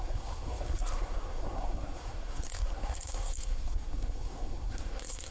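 Marker tip scratching on paper in short colouring strokes, a cluster of them around the middle and another near the end, with a soft bump between them.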